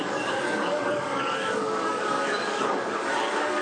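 A dark ride's soundtrack and ride car: a steady, dense mix of voices over a rumbling, rail-like running noise.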